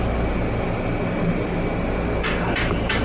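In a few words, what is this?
dog paw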